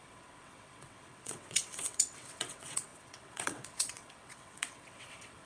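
Plastic chopsticks stirring instant noodles in a paper cup, clicking and tapping against the cup in a cluster of sharp clicks from about a second in until past the halfway mark.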